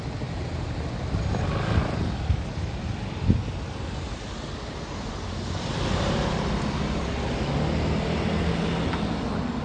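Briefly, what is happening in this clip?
Road traffic on a city street.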